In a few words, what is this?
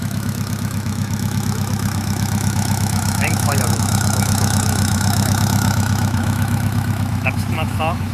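car engine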